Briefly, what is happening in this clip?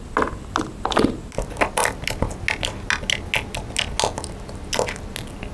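White slime in a small plastic toy cup being poked and pressed with a fingertip, giving an irregular string of sharp wet pops and clicks as air pockets in the slime burst.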